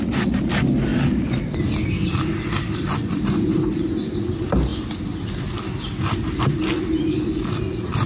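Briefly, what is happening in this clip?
A cleaver chopping fresh leafy greens on a wooden cutting board.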